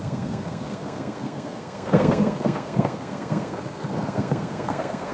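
A steady rushing hiss with two louder rumbling swells, about two seconds in and near the end.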